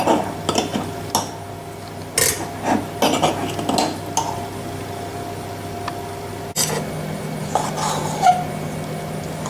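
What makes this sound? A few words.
kitchen knife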